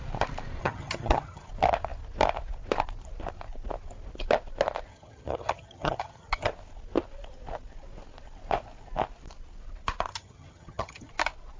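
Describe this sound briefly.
Close-up biting and crunching of a hard white chalk stick: many sharp, irregular cracks as it is bitten and chewed.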